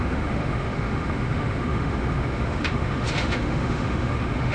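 RCA A25 tube radio playing steady hiss and hum through its speaker with no signal tone coming through. There is a sharp click about three seconds in, then a few fainter clicks.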